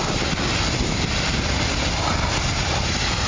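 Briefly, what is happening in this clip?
Pressure washer wand spraying a semi-truck's fuel tank and cab: a steady hiss of water hitting metal over a constant low hum, without a break.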